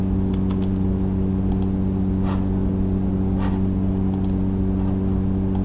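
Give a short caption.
Typing on a computer keyboard: irregular runs of keystrokes with short pauses, over a steady low hum.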